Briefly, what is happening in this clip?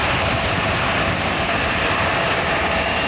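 Boeing 777-300's twin Rolls-Royce Trent jet engines at take-off thrust, a loud steady roar as the airliner accelerates down the runway and climbs away.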